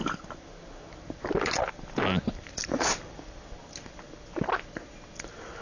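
A person drinking from a mug: several separate gulps and swallows, spaced out over the first few seconds, with one more near the end.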